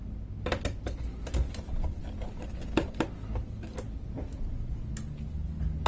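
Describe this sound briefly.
Irregular small clicks and taps of a precision screwdriver working the screws out of a Lenovo IdeaPad 110-15IBR laptop's plastic bottom panel.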